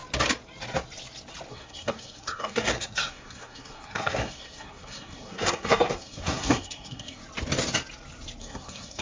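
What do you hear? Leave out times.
Dishes being washed by hand at a kitchen sink: tap water running, with irregular clinks and knocks of dishes and utensils.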